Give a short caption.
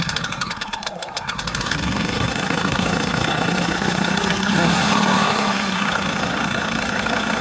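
Generac 2000ix inverter generator's small engine being started cold on choke.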